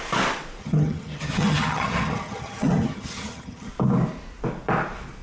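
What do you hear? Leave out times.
Long wooden boards knocking and thudding against each other as they are lifted and laid onto a stack of glued boards and shuffled into line: about nine irregular knocks.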